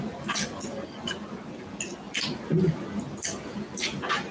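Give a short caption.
Close-up eating sounds: chewing with scattered soft clicks.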